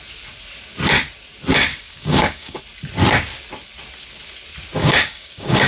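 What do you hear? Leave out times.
A kitchen knife chopping on a cutting board.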